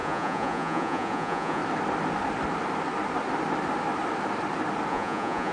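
Ceiling fan running: a steady, even noise of moving air, picked up by a clip-on lavalier microphone.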